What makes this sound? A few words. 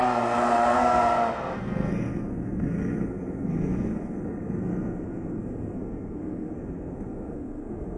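RC car engine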